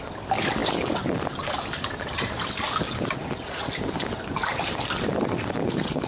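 Water trickling and dripping around a moving kayak, with irregular small splashes from paddle strokes.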